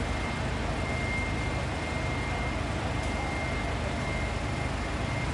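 Heavy forklift engine running steadily under a heavy load, a low, even drone with a faint high steady tone above it.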